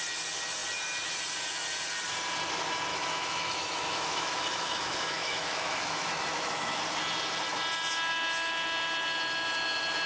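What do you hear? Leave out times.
Five-axis CNC router's spindle milling wood: a continuous hiss of cutting with a steady high whine.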